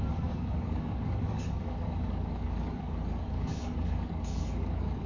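Mercedes-Benz O405NH bus heard from inside the cabin, its engine and driveline running steadily under way. Brief high hisses of air come three times, about one and a half, three and a half and four and a half seconds in.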